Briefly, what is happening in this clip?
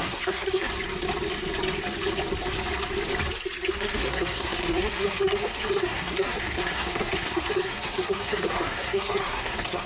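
A few sharp knocks.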